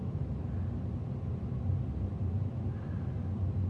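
Steady low room hum with no distinct events.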